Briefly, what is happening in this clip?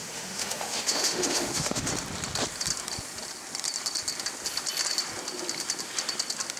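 Skis sliding and scraping over packed snow while towed up a surface-lift track.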